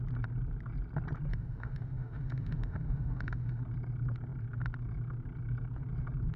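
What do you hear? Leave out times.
Bicycle rolling over cracked, patched asphalt: a steady low rumble of tyres on the rough road surface, with frequent small rattles and clicks from the bike as it jolts over the bumps.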